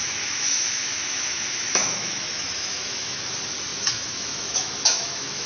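Steady factory-floor hiss with four sharp knocks or clacks, the first about one and a half seconds in and three more close together over the second half.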